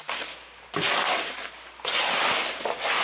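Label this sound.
concrete mixing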